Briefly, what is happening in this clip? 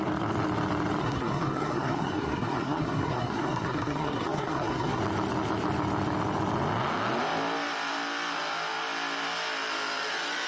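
Pro Stock drag car's V8 running at high revs through a burnout, loud and steady.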